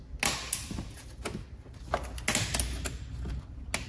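Sharp metallic and plastic clicks and clacks of needle-nose pliers working a vacuum-line hose loose in an engine bay, with two louder clusters about a second and two and a half seconds in, each followed by a brief rustle, and lighter clicks between.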